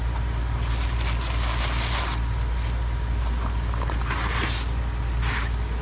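Knit fabric and laces of a sneaker rustling and scraping as hands work them, in a longer spell of scraping about half a second in and two short ones near the end, over a steady low hum.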